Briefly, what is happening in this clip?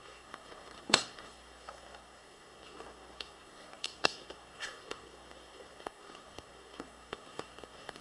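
Small screws being finger-started through a clear acrylic mount plate into a rotisserie motor's metal face: faint, scattered clicks and scrapes of metal on plastic.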